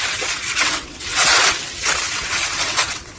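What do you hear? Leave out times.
Thin black plastic bag crinkling and rustling in faint, irregular bits as hands handle it and tie string around it.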